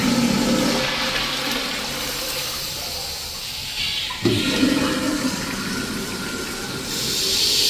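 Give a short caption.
Wall-hung urinal flushing through a chrome manual flushometer valve, water rushing into the bowl.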